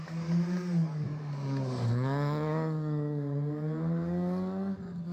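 A rally car's engine running hard on the stage: the revs dip about two seconds in, climb steadily, then cut briefly and drop near the end before picking up again.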